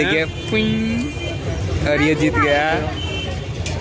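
Voices on a busy street at night, over the steady low rumble of road traffic.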